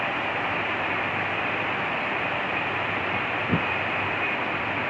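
Whitewater of the Arkansas River rushing past in a steady, even noise. A brief low thump comes a little past halfway.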